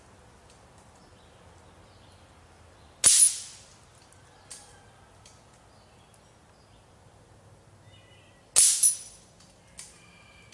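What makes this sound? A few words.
air rifle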